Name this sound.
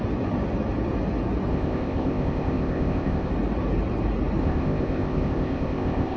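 car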